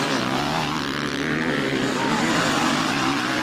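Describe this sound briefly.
Several motocross bikes revving hard through a dirt corner, one after another. Their engines overlap and rise and fall in pitch as the riders get on and off the throttle.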